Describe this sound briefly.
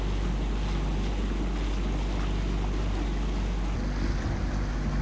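Outboard motor of a small aluminium boat running at a steady cruising speed, with the rush of water and wind over the boat.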